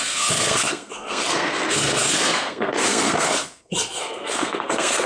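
Cardboard and paper packaging rustling and scraping as it is handled. It comes in two stretches, with a short break about four seconds in.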